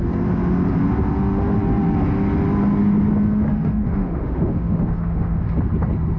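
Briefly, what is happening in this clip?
Honda Accord racing car's engine heard from inside its stripped cabin, accelerating hard from about 20 to 65 mph, its pitch climbing again and again as it revs up through the gears, over steady road and wind noise.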